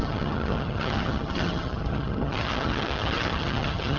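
Hurricane eyewall wind and driving rain, rushing in gusts that swell about one and a half seconds in and again from about halfway, with a low rumble of wind buffeting the microphone.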